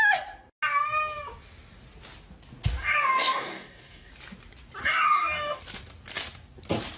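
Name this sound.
cat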